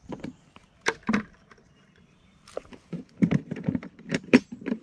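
Fishing gear being handled: a string of irregular clicks, knocks and light rattles, a few at first, then a busier run in the second half.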